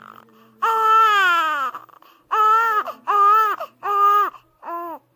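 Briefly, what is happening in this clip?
Infant crying.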